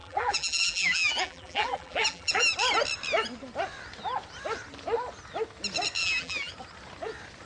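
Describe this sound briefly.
Many short barks and yelps from dogs, coming in a rapid uneven run, with bursts of harsh, fast-pulsed bird chatter high above them.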